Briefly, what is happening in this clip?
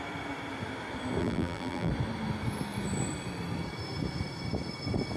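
NJ Transit light rail train pulling into the station and passing close by. A rumble that grows steadily louder.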